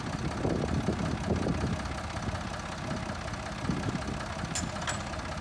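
Volvo BM 400 Buster tractor's engine idling, with an uneven low chugging. Two short clicks sound about four and a half seconds in.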